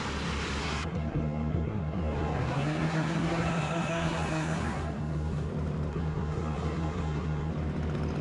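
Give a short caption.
Gas chainsaw running in the tree, mostly held at full throttle while cutting.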